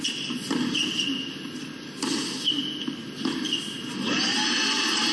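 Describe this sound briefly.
Tennis rally on a hard court.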